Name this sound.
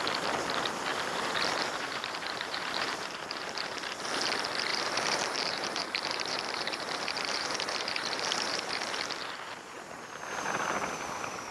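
wind noise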